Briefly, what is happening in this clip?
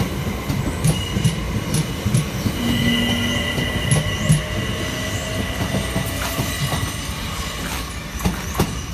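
Southeastern Class 376 Electrostar electric multiple unit pulling away: a faint rising whine as it accelerates, over a growing wheel-on-rail rumble with high steady squealing tones.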